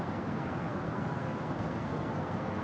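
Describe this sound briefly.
Steady outdoor background rumble, like distant road traffic, an even noise with no distinct events.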